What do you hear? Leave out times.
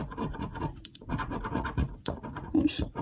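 A coin scratching the coating off a paper scratch-off lottery ticket in runs of quick rubbing strokes, with short pauses between them.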